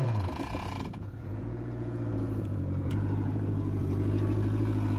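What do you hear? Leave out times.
Mercury 115 hp fuel-injected four-stroke outboard running on a flushing hose.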